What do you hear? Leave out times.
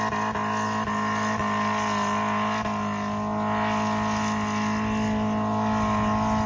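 Moca 1.8 dune buggy's engine running flat out at a steady high pitch as it climbs a steep sand dune.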